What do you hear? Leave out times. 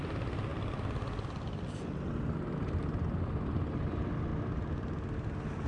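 Sea surf washing over breakwater rocks, mixed with the steady drone of motorised fishing boats passing offshore.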